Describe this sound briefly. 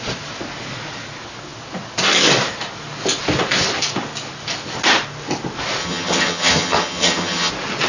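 A cardboard speaker box being opened by hand: irregular scraping and rustling of the flaps and packing, broken by a series of sharp knocks and clicks.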